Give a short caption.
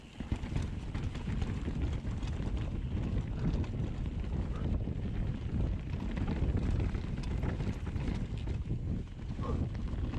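Mountain bike ridden fast down a dirt forest trail: wind rushing over the microphone, tyres on loose dirt, and the bike rattling and knocking over bumps.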